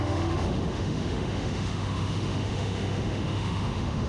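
A vehicle being driven at speed: a steady engine drone that, under a second in, turns into a rough rush of engine, wind and road noise.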